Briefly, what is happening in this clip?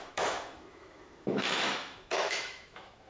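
Metal clanks and clinks from a motorcycle drive chain being pulled loose off its sprockets and swingarm so it can be shortened.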